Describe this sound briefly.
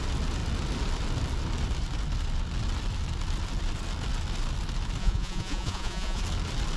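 Heavy thunderstorm rain falling on a car's windscreen and roof, heard from inside the cabin as a steady, dense hiss with a low rumble underneath.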